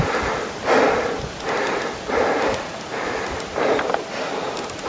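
A person breathing hard close to the microphone: rapid, noisy breaths in and out, with a few faint small clicks.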